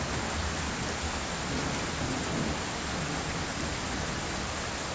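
Steady thunderstorm rain falling, an even hiss.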